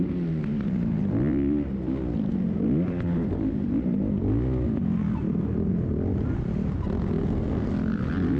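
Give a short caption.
A 450cc four-stroke motocross bike engine under race throttle, heard from a camera mounted on the bike. Its pitch climbs and falls again and again as the rider accelerates, shifts and backs off, with brief dips where the throttle is shut.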